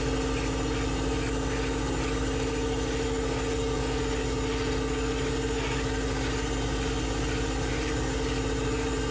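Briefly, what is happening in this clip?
Fishing boat's engine running steadily, a constant hum with no change in speed.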